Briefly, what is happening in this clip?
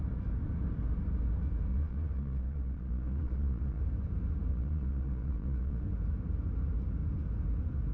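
A locomotive running along the line, heard from the driver's cab: a steady low rumble with an even hum.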